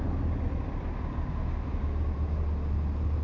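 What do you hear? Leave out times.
Downtown street traffic.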